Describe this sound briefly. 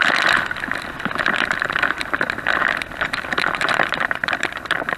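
Wind and rain buffeting the microphone of a camera on a motorcycle riding at road speed in a heavy downpour.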